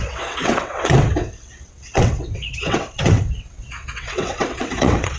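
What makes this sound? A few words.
pole striking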